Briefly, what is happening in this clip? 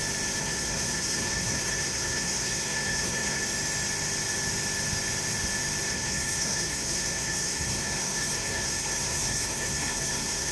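Steady machine noise: a constant high-pitched whine over an even hiss, unchanging throughout.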